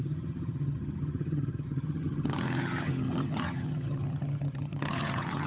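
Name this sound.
ATV engine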